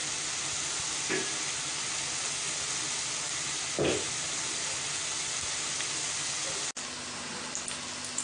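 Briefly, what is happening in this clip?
Food sizzling in hot oil in a frying pan.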